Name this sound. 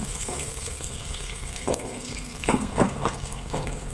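frying oil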